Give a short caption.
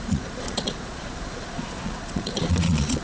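Typing on a computer keyboard: a few scattered keystrokes.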